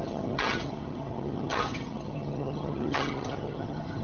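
Three sharp whacks about a second apart, a red plastic toy being swung against a tree.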